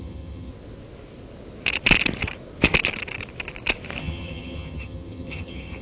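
Handling noise of a small camera being moved about under a fabric or mesh covering: a cluster of sharp crackles and scrapes about two to three seconds in, then a few lighter clicks, over a steady background hiss.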